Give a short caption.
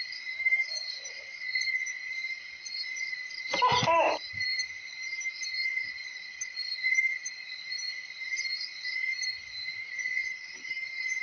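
A chorus of night insects, crickets (kuliglig), with a steady high trill and many quick chirps above it throughout.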